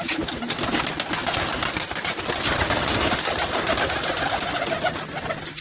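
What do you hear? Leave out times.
Domestic flying pigeons cooing, with a dense clatter of wings flapping as the birds come out of their opened loft.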